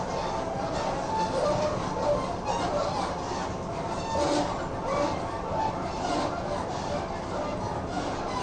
on the train to Mascot Station - junction of compartment